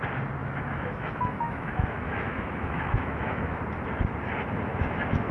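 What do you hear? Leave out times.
Footsteps on asphalt.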